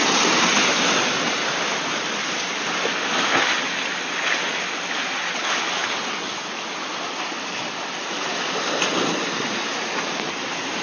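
Sea surf: waves washing steadily against concrete breakwater blocks, with two brief knocks, one about three and a half seconds in and one later on.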